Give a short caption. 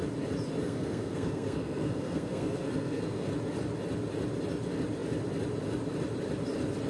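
A diesel locomotive's engine idling steadily at close range, with a low, even hum.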